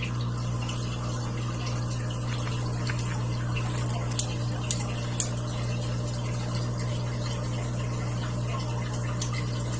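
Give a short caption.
Aquarium pump running with a steady low hum over a faint trickle of water.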